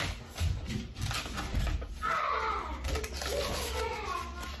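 Paper cards and an envelope rustling and tapping as they are handled, with a high, wavering call in the background starting about two seconds in and lasting about two seconds.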